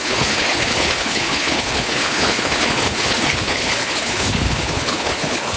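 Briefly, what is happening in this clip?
Heavy rain pouring down steadily: a dense, even hiss.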